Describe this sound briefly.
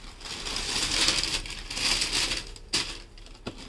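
Cardboard shoebox handled with a few knocks.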